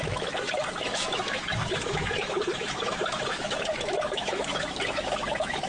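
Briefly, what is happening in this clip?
Water trickling and splashing as it leaks out of a water-filled canvas chainsaw bag, through its zip, onto concrete.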